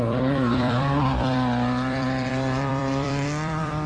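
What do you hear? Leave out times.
Off-road race vehicle engine at high revs.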